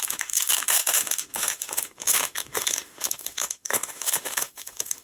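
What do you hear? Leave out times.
Foil wrapper of a Pokémon card booster pack crinkling and crackling in the hands as it is torn and peeled open, in quick irregular bursts.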